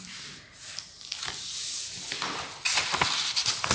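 Paper rustling and crinkling as sheets of an exam paper and a notebook are handled. It is faint at first, then a string of small clicks and rustles starts about three seconds in.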